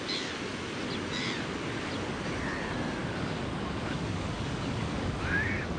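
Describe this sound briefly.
Baltic Sea surf washing steadily on the beach, with short bird chirps and brief sliding calls scattered throughout.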